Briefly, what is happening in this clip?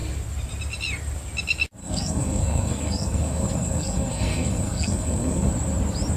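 Outdoor ambience.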